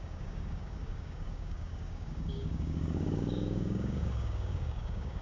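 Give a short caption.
Royal Enfield Continental GT 650's 648 cc parallel-twin, running a Code 6 stage tune, idling with a steady low throb at walking pace in stop-go traffic.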